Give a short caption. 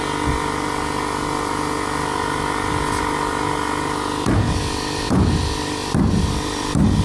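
Sledgehammer blows on the edge of a tongue-and-groove plywood subfloor sheet, knocking it tight into the groove of the neighbouring sheet: a series of separate thumps in two runs.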